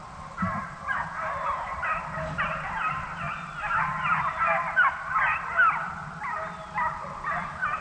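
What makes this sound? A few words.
hound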